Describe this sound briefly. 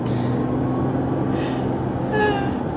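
Road and engine noise inside a moving car's cabin: a steady low rumble with a hum.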